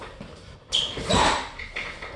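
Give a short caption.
Boxing gloves punching a hanging Everlast heavy bag.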